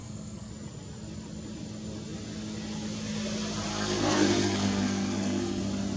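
A motor vehicle's engine running, getting louder, loudest about four seconds in as it passes, with its hum dropping slightly in pitch afterwards.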